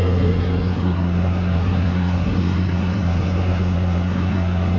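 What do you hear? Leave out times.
John Deere 3350 tractor's diesel engine running at a steady speed as the tractor drives along, a loud, even low drone.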